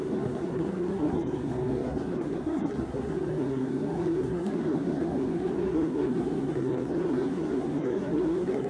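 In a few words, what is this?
turboprop engine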